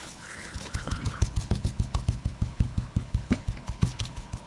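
Plastic toy dinosaur walked along the base of a nativity-scene display, its feet tapping: a quick run of dull knocks, about four or five a second, starting about half a second in.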